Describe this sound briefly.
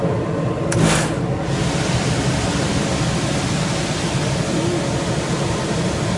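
Steady rushing noise over a low machinery hum.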